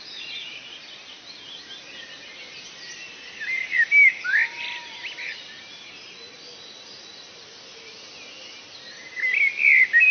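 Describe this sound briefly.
Birdsong.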